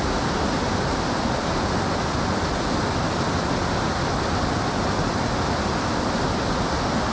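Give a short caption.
Steady rush of flowing creek water, an even hiss that stays constant throughout.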